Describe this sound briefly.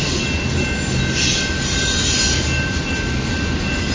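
A double-stack intermodal freight train's well cars rolling past at close range: a steady heavy rumble of wheels on rail.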